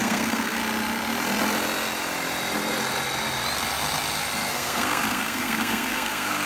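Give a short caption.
Milwaukee M18 Fuel Hackzall (2719-20) cordless one-handed reciprocating saw cutting through a wooden board, its blade buzzing steadily through the wood. The saw starts abruptly and runs without a break.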